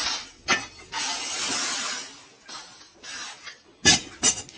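Hot steel knife blade hissing in spells as it is quenched in a water trough. Near the end come two sharp metallic knocks, the first the loudest sound.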